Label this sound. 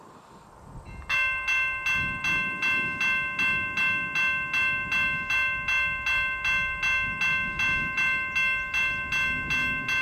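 train horn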